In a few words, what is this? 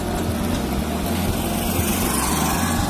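motor scooter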